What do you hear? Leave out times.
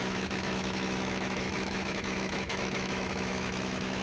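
Tractor diesel engine running loud and steady, its pitch holding level without revving up or down.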